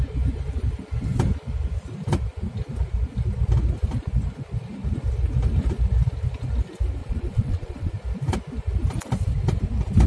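Vehicle cabin noise while driving over rough dirt ground: a low, uneven rumble with several sharp knocks and rattles from the body jolting over bumps.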